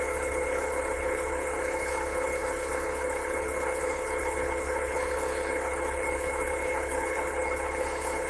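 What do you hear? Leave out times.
Steady electrical hum made of several constant tones with a faint regular pulse.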